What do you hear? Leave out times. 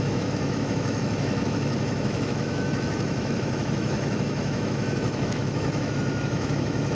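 Steady engine and road noise of a vehicle cruising at highway speed, heard from inside the cab, with a faint high whine that drifts slowly in pitch.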